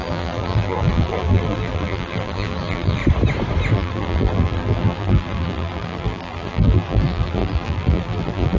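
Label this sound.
birds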